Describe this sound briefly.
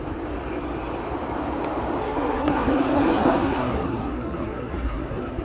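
Bicycle riding along a paved road: a steady rush of tyre and wind noise.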